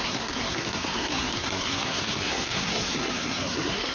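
Hornby OO scale model locomotive running along the track with its wagons: a steady mechanical whirr and rattle with fine ticking.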